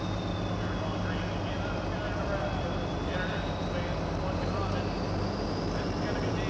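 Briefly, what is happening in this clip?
Pulling tractor's diesel engine running hard and steady.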